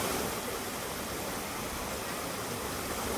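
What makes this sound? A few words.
waterfall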